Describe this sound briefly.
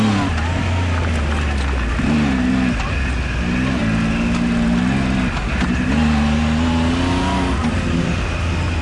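Turbocharged Yamaha YXZ1000R side-by-side's three-cylinder engine, heard from the cockpit, revving up and down over and over as the throttle is worked on and off.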